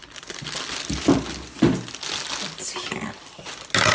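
Thin plastic bag crinkling and rustling as it is pulled off a canvas bag. Two short louder bumps come a little over a second in, about half a second apart.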